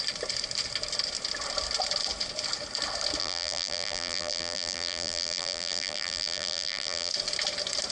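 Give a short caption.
Underwater sea ambience: a steady, dense crackle of tiny clicks, with a steady high whine running through it.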